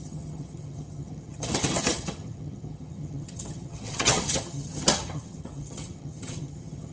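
Brown paper grocery bag rustling and crinkling in a few short bursts as a rabbit shifts and turns around inside it, the sharpest about four and a half seconds in.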